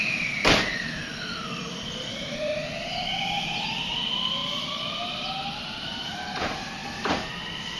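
JR West 223 series electric train accelerating away from a station: its inverter and traction motors whine in several tones that climb steadily in pitch as it gathers speed. A sharp clunk comes about a second in, and two more near the end.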